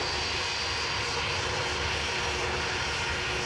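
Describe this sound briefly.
Airliner engines running loudly.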